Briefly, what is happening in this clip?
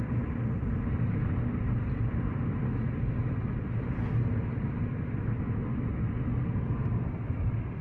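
Steady low rumble of tyres and engine heard from inside a car's cabin while driving at road speed.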